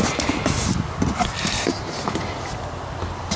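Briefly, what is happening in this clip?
Cardboard box being cut open with small shears and its flaps pulled back: scattered snips, scrapes and rustles of cardboard, over a steady low rumble of wind buffeting the microphone.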